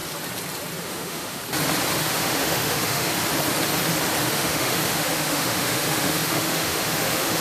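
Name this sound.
flowing water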